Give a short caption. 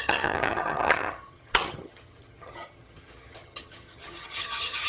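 Kitchen utensil scraping and rattling against a cooking pot.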